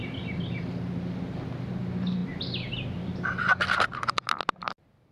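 A steady buzzing hum of honeybees around an open hive, with a bird chirping over it twice. About three and a half seconds in comes a quick run of clicks and knocks, then the sound cuts off to near quiet.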